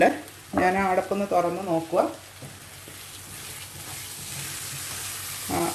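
A voice speaks briefly, then chana dal and coconut paste sizzle in a frying pan with a steady hiss that slowly grows louder over about three seconds.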